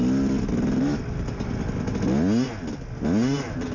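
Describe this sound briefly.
Kawasaki dirt bike engine running under the rider, its pitch rising and falling with the throttle and gear changes.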